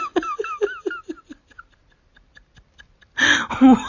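Laughter: a quick run of short 'ha-ha' pulses that fade out over the first two seconds, then a louder burst of laughter near the end.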